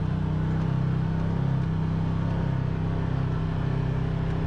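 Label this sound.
UTV engine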